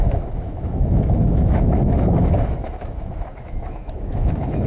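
Mountain bike riding down a dirt trail: wind buffeting the camera's microphone over the rumble of tyres on the dirt, swelling and easing, with a few light rattles and knocks from bumps.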